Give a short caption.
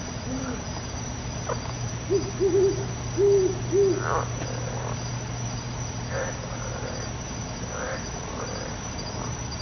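An owl hooting.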